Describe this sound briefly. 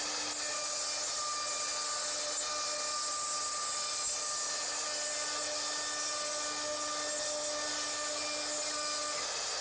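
CNC router spindle running with its small bit routing grooves into a wood panel: a loud, steady whine with several held tones over the hiss of cutting.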